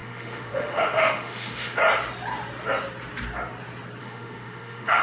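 Dog giving several short barks, about a second apart with a longer gap before the last; the loudest comes about two seconds in.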